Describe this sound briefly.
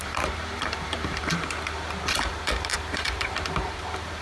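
Scattered small clicks and taps of an OO gauge model steam locomotive being handled and set down on model railway track.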